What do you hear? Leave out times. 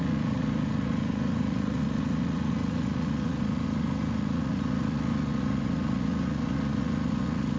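Kirloskar iGreen 5 kVA diesel generator engine running steadily in its cool-down run before automatic shutdown.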